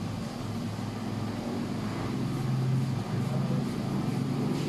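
A steady low mechanical hum, like a motor running, that swells a little around the middle. A faint crisp click sounds near the end.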